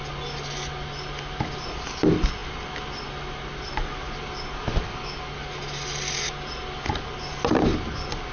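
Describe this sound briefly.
Paper tabs being glued and pressed down on a tabletop: a few scattered knocks and taps.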